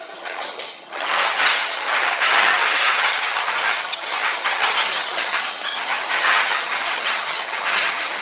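Large sheet of clear plastic paint protection film rustling and crinkling as it is handled and stretched over a wet windshield. The noise is loud and irregular, swelling about half a second in and continuing with uneven crackles.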